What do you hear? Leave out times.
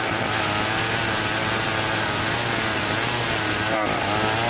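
Old Stihl chainsaw ripping lengthwise through a hard marsawa batu log. The engine runs steadily under load in the cut, its pitch wavering slightly.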